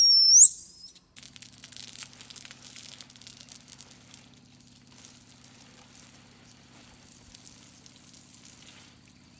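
A baby monkey gives a loud, high-pitched squeal that rises in pitch for about a second. It is followed by faint crackling that dies away, over a low steady hum that stops near the end.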